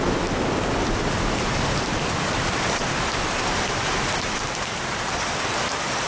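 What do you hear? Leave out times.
Steady hiss of rain.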